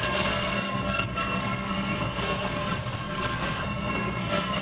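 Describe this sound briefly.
Mud-modified lawn tractor's small gas engine running steadily as it drives along a trail, heard close up from behind the driver, its pitch wavering slightly with the throttle.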